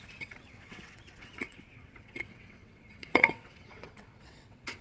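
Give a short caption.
Steel pickaxe striking hard, stony ground in irregular blows, each a sharp clink.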